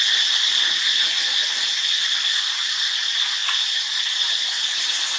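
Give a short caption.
Steady, high-pitched chorus of insects that holds without a break.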